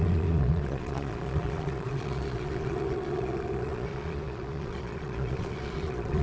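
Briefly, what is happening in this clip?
Small boat's motor running steadily with a constant hum as the boat moves across the river, with a few brief clicks and knocks.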